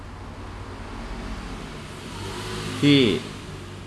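A felt-tip marker writing on paper, faint scratchy strokes heard mostly about two seconds in, over a steady low hum; a short spoken word comes near the end.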